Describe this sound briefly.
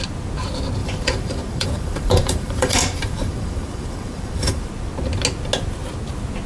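Scattered small clicks and taps of plastic scale-model interior parts being handled and pressed into place.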